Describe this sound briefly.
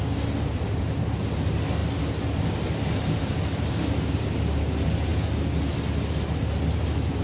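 Steady low hum of a paddle steamer's machinery running under way, with wind noise on the microphone; no horn sounds.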